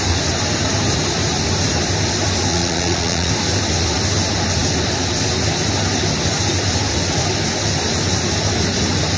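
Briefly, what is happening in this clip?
Steady rush of a shallow river running over a stony bed, an even noise without breaks.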